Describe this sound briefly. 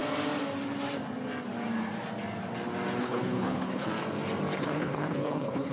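A pack of V6 enduro race cars lapping a short oval track, many engines overlapping and rising and falling in pitch as the cars accelerate and lift through the turns.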